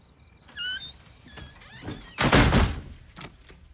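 A door squeaks briefly on its hinges with a rising pitch about a second in, then shuts with a loud thud about two and a half seconds in.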